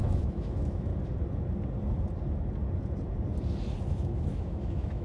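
Steady low background rumble with no speech.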